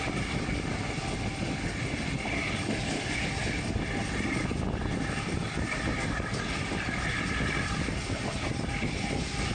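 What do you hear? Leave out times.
Passenger train running at high speed, heard from a coach window: steady rumble and clatter of wheels on the rails with wind.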